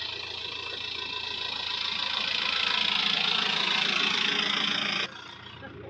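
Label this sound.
backhoe loader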